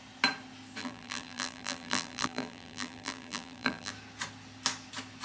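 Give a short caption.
Chef's knife chopping garlic cloves on a bamboo cutting board.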